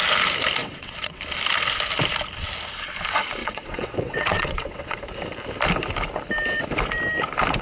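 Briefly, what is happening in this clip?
Handling noise on a hang glider's control-bar camera: irregular knocks and clicks as the glider is moved, dry grass brushing the microphone, and wind noise.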